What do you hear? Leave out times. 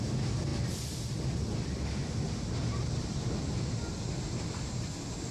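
R68 subway train rolling along the platform.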